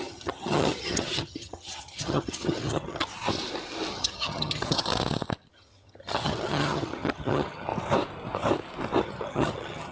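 Close-miked crunching of a block of ice being bitten and chewed: a dense run of sharp cracks and crackles. The crunching breaks off for under a second about five seconds in.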